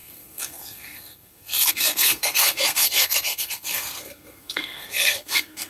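Fine-tip nozzle of a liquid glue bottle scratching across the back of a card panel as glue is drawn on in zigzag lines. It makes a faint run of quick rubbing strokes, about four a second, then a few more scrapes near the end.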